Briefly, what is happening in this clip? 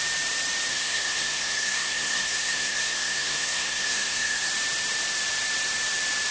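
Cockpit noise of a Symphony light aircraft landing: a steady rushing hiss of engine and airflow.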